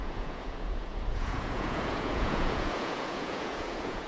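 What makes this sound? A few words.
rushing noise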